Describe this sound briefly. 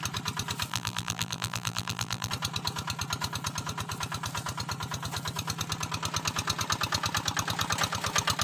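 Kubota RD 85 single-cylinder diesel engine of a two-wheel hand tractor running steadily under load with an even, rapid beat, pulling a moldboard plow through dry paddy soil.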